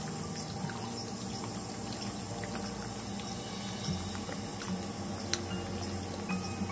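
A hand squelching chicken pieces through a thick, wet yogurt-and-egg marinade in a metal kadai, with a few small sharp clicks, over a steady background hum.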